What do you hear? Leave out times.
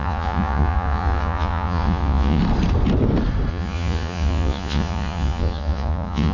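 Wind rumbling on the microphone of a bicycle-mounted camera, mixed with tyre-on-pavement noise, with scattered light clicks and rattles from the bike.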